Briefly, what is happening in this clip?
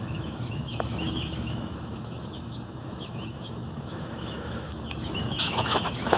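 Birds chirping faintly over outdoor background noise.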